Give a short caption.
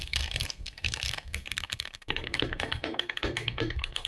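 Fast typing on a Freebird 60 60% mechanical keyboard with linear switches, in dense runs of clacky keystrokes.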